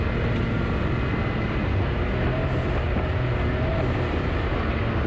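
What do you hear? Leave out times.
Side-by-side UTV engine running under way, heard from on board.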